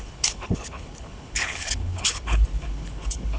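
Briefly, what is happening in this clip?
Paper and cardboard being handled and cut by hand on a work board: faint rustling, scraping and scattered small clicks.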